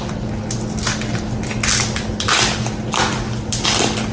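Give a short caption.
Foil wrapper of a Pokémon booster pack crinkling in a series of short bursts as the pack is handled and opened.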